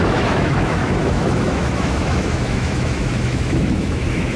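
Tornado winds making a loud, dense rushing roar with a deep rumble underneath; the sound cuts off abruptly at the end.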